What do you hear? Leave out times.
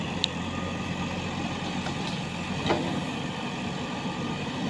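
JCB 3DX backhoe loader's diesel engine running steadily under load as the backhoe arm works.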